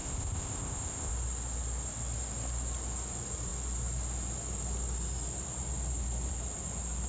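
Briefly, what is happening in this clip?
A steady, high-pitched chorus of insects, one unbroken tone, over an uneven low rumble.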